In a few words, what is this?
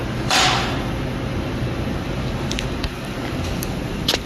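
elevator door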